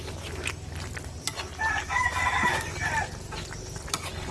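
A rooster crows once in the background, one drawn-out call starting about two seconds in. A metal ladle stirs and clicks against the wok of simmering curry.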